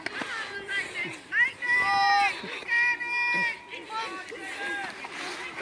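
Indistinct shouting voices from the field and sideline: several high-pitched, drawn-out calls, with no clear words.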